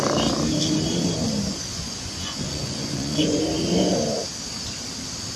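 Domestic cat growling low while guarding a caught mouse: two long, wavering growls, the second stopping about three-quarters of the way through, a warning to another cat coming near its prey.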